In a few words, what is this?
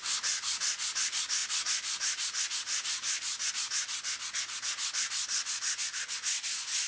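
sandpaper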